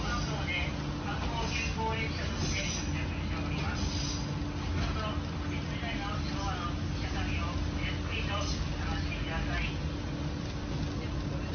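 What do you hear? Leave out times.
Isumi Railway diesel railcar under way, heard from inside the passenger cabin: a steady low engine drone and running rumble.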